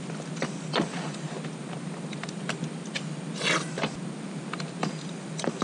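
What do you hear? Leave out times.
Stunt scooters rolling over asphalt, with scattered sharp clacks and knocks of the scooter decks and wheels hitting the ground.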